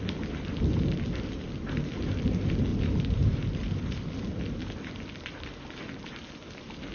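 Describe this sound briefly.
Steady rain with rolling thunder.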